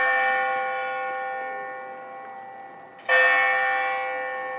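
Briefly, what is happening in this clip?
Great Lavra Bell Tower's big bell striking the hour.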